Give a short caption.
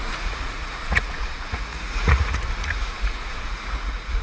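Heavy whitewater of a steep river rapid rushing and churning close around a kayak.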